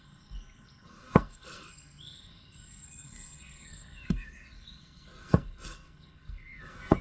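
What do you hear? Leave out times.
A knife chopping potatoes on a thick wooden chopping board.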